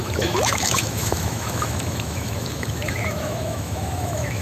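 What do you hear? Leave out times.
Shallow muddy water trickling and splashing as hands work a bamboo fish trap into a gap in a paddy-field bund.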